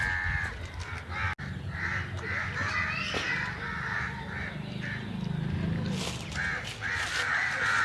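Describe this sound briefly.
Birds cawing continuously in a harsh, crow-like chorus, the calls overlapping and repeating without a break.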